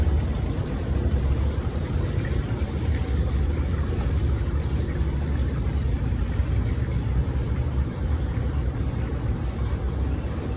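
Steady splashing of a small stream of water falling from a wall spout into a swimming pool, over a low, even rumble.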